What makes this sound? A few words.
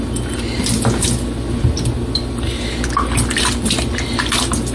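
water tap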